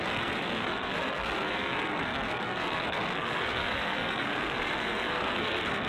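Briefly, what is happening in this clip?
Radio-controlled Super Cub model airplane in flight, heard from on board: a loud, steady rush of propeller, motor and wind noise with no change in pitch.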